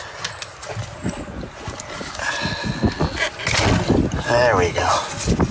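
Worn rubber pedal pad being pulled off a brake pedal's metal arm by a gloved hand: scattered rubbing, creaking and small knocks, with one sharp knock a little before three and a half seconds in. A brief voice sound follows.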